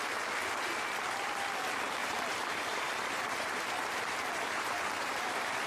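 Crowd applauding, a steady dense clapping.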